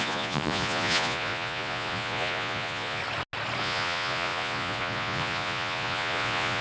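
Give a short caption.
Shallow water splashing and washing.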